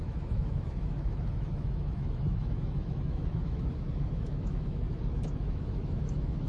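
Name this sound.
rumble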